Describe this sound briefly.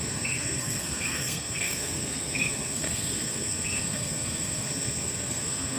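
Steady high-pitched drone of forest insects.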